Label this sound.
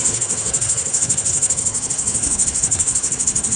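truck engine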